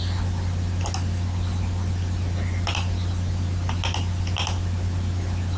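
Computer mouse button clicking four times, each click a quick pair of snaps, over a steady low hum.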